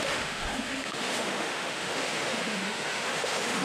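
Steady hiss of small waves washing onto a sandy beach, with a brief faint high chirp about a second in.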